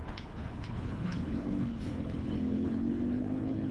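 A motor vehicle's engine comes in about one and a half seconds in and runs steadily, slightly rising, and is the loudest sound. Before it there are a few light clicks of metal fork parts being handled.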